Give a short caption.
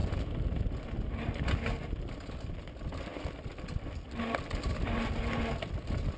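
Wind rumbling on a camera microphone, with the rattle and crunch of a mountain bike descending fast over a rocky, gravelly trail.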